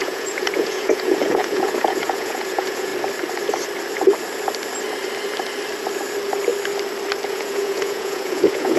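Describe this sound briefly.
Water sloshing and lapping around a small boat's hull: a steady wash with many small scattered pops and drips, and a few louder knocks.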